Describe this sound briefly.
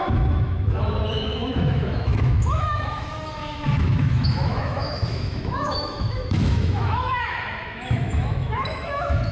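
Voices of several players calling out and chatting during indoor volleyball, over the thuds of a volleyball being hit and bouncing on a hardwood gym floor, echoing in a large hall.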